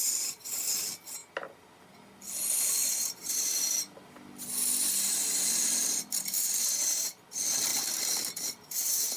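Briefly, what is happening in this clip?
Wood being cut and scraped on a wood lathe.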